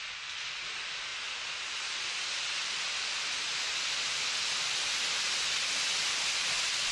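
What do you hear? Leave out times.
Rushing spray of water thrown up by a 4x4's tyres ploughing through a shallow flooded channel.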